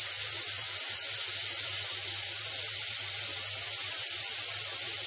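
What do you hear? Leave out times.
Vacuum cleaner running with its hose on the valve of a Compactor vacuum storage bag, drawing the air out of a bag of clothes as it compresses. It makes a steady, loud, high airy hiss.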